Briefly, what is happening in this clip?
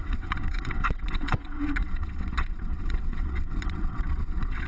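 Wind buffeting the microphone and a bicycle rattling and knocking as it rides over a rough dirt trail, a steady rumble full of small jolts. A short low hum comes and goes over it.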